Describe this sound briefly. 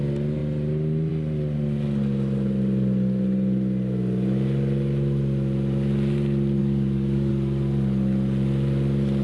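An off-road SUV's engine held at high, nearly constant revs while it drives through deep mud.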